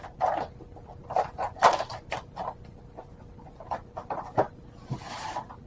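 Plastic pouch of instant nonfat dry milk crinkling and rustling in the hands as it is opened, with irregular crackles and a short hissing rustle about five seconds in.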